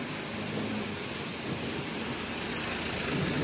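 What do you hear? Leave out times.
Steady rain falling on a wet street and pavement.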